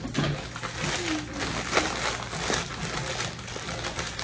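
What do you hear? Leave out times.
White plastic poly mailer bag crinkling and rustling as it is handled and pulled open, with a few sharper crackles along the way.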